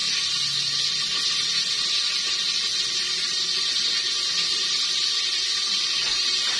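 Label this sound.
knife cutting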